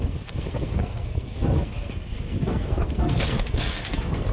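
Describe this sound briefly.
Wind buffeting the camera microphone over the steady hiss of skis sliding on groomed snow while towed up a drag lift, with a few faint brief high squeaks.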